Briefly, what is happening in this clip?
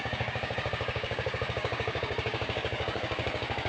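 Power tiller's single-cylinder diesel engine running steadily under load, belt-driving a homemade pump, with water gushing and splashing from the pump's outlet pipe.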